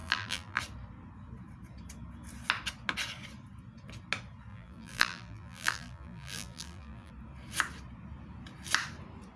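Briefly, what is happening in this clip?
Kitchen knife slicing broccoli stems on a cutting board.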